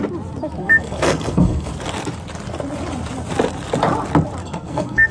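Supermarket checkout: a barcode scanner beeps twice, about four seconds apart, amid knocks and clunks of groceries such as cans and packets being set down on the counter.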